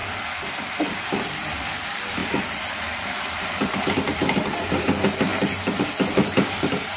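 Thick tomato-chilli chutney sizzling in a non-stick pan with a steady hiss, while a silicone spatula stirs and scrapes through it in short strokes that come more often from about halfway on.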